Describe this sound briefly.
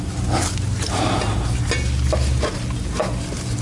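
Gloved hands working at a tractor's oil filter mount while fitting a new spin-on filter: irregular rubbing, scraping and light clicks of the filter and hands against the metal parts, over a steady low hum.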